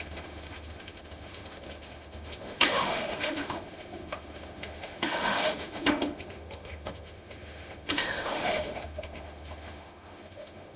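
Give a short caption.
Metal spatula stirring and turning chicken pieces in thick masala in a large aluminium pot.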